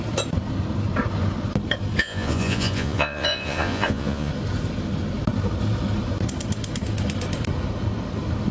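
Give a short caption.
Kitchen cooking sounds.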